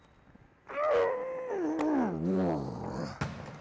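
A man's long, strained groan of effort, starting high and falling steadily in pitch with a wavering tremor over about two and a half seconds, as he forces out the last rep of dumbbell flyes.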